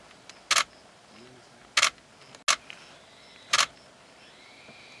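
Camera shutter firing four single frames, sharp clicks spaced irregularly over about three seconds.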